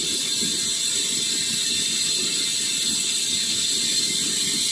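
Lit Bunsen burner running with a steady hiss.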